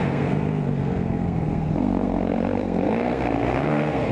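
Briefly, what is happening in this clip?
Dirt bike engine heard from on board, its revs rising and falling again and again as the throttle is worked along the trail.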